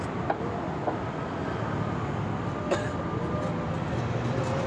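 Steady rumbling background noise, with a few sharp taps of a steel knife on a wooden cutting board as a thick martabak manis is cut and then spread with margarine.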